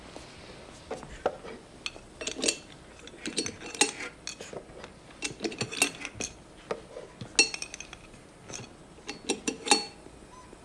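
Glass sample tubes and the parts of a laboratory centrifuge being handled: irregular light clinks and clicks with brief ringing, the loudest about nine and a half seconds in.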